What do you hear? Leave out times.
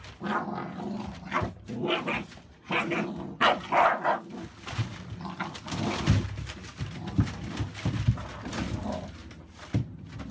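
American Staffordshire Bully puppies play-fighting: short barks and growls again and again, over a steady rustling.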